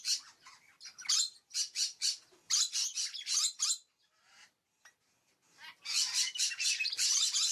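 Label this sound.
conure chicks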